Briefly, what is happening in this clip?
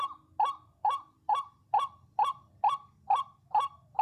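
White-breasted waterhen (ruak-ruak) calling.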